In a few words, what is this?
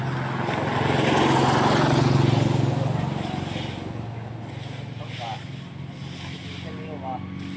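vehicle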